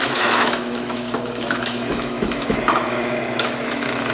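Electric paper shredder motor running steadily as its cutters chew through a plastic software disc, with scattered sharp cracks and crunches from the disc, most of them around the middle.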